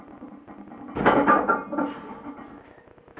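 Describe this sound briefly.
Heavily loaded barbell with iron plates (about 809 lb) coming down onto a wooden rack.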